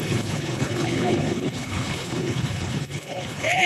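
Steady low engine rumble of a road vehicle running close by, with a short vocal exclamation near the end.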